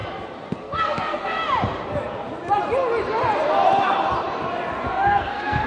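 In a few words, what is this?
punches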